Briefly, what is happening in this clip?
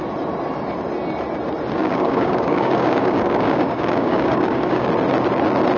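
Steady road and engine noise heard inside the cabin of a Suzuki Alto, a 660 cc naturally aspirated three-cylinder with CVT, cruising at expressway speed.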